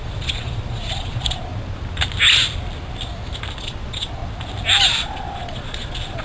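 Bird calls: two short, harsh calls about two and four and a half seconds in, with a few fainter chirps between. A steady low hum runs underneath.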